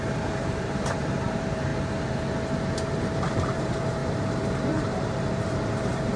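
Steady whoosh and hum of a Boeing 777-300's cabin air-conditioning with a constant tone, heard in the cabin while the airliner sits at the stand before departure; a couple of faint ticks are heard.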